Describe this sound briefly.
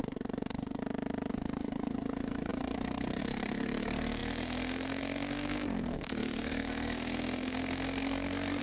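Big 650cc single-cylinder motorcycle engine with a custom exhaust, ridden hard.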